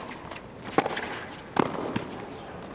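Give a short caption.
Tennis rally on a hard court.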